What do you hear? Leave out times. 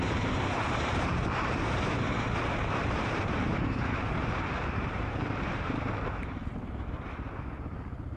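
Engine of the vehicle carrying the camera running hard along a dirt track.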